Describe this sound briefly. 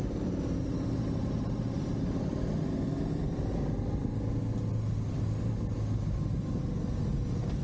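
Motorcycle engine running under way, its pitch rising and falling with the throttle and gear changes, over a constant rush of wind and road noise.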